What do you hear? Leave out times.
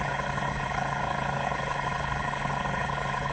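TEAC SD-510 10 MB MFM hard drive seeking: its band stepper actuator buzzes as it steps the heads back and forth across the tracks, over the steady hum of the 3600 RPM spindle.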